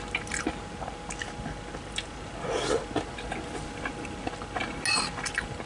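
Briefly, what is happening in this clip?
A person chewing hamburger steak, with scattered small mouth clicks.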